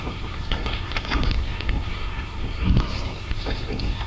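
Mountain bike rolling over a rough dirt forest track: a steady rumble of tyres on dirt, with frequent short knocks and rattles from the bike over bumps, and wind buffeting the camera's microphone.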